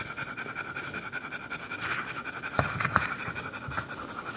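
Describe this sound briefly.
French bulldog mother panting faintly and rapidly while she nurses her day-old puppies.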